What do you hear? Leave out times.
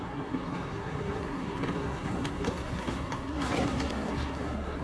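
Low steady engine rumble.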